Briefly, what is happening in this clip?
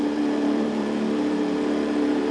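Outboard motor running steadily at a constant speed, a continuous even drone that holds one pitch.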